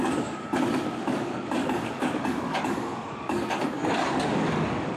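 Freight train cars rolling past, steel wheels clacking over the rail joints over a continuous rumble.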